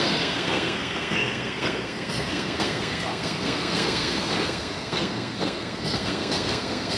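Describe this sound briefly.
An R62A subway train pulling out of the station close past the platform, with steady wheel and car noise and rapid clacking over the rail joints.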